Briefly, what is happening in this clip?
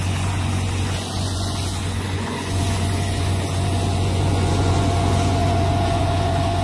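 Hasatsan H2200 hazelnut harvester running behind its tractor.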